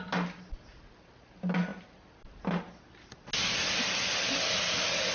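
A few short knocks as steel panel parts are set down on the stand, then about three and a half seconds in a compressed-air spray gun starts a steady hiss, spraying black paint onto the amplifier's bottom panel.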